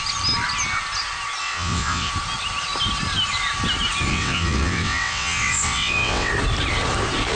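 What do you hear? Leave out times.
Outdoor birdsong: many small chirps and trills from several birds, faint and scattered throughout.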